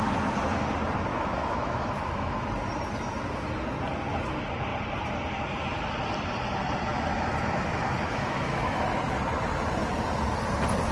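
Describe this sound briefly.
Road traffic: cars passing on the street.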